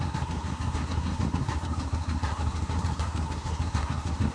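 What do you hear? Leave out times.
A 1994 Saturn engine idling with a recurring clank from the engine bay, the fault being tracked down.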